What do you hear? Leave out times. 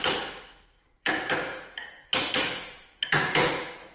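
A series of sharp knocks and bangs as the old carbide runners are worked out of a plastic Ski-Doo Pilot 5.7 ski. A few scattered knocks come first.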